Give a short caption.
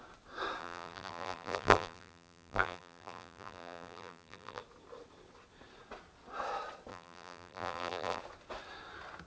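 Hushed whispering and breathing in a confined mine tunnel.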